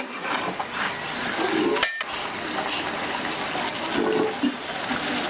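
Large pot of biryani rice boiling hard in water, a steady loud bubbling that cuts out for a moment about two seconds in.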